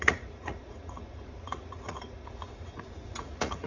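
Scattered small metallic clicks and clinks of brake caliper parts being handled and set down on a metal workbench, the sharpest about a third of a second in and a few more near the end, over a steady low hum.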